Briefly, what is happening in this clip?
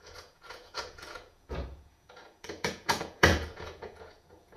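Hands fitting flexible busbars and screws on a battery-case front panel: a run of small irregular clicks and rattles of metal parts.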